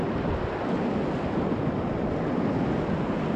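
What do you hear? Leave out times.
Rushing whitewater of a river rapid at spring high water, a steady hiss of churning, splashing water right around the kayak.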